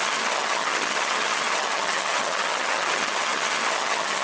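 Shallow, fast-flowing stream rushing over a stony bed, a steady, even rush of water.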